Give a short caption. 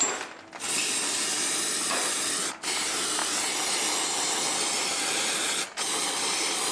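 Aerosol can of brake cleaner spraying in long hissing bursts.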